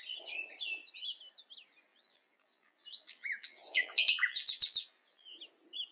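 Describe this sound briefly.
Common nightingale singing: separate phrases broken by short pauses, mixing soft quiet notes with loud, fast runs of repeated notes that swell in volume.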